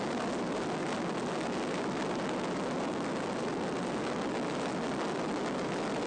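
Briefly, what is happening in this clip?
A 1952 Jaguar XK120's straight-six engine runs hard under load as the car accelerates from about 50 to 75 mph, heard on board as a loud, steady drone.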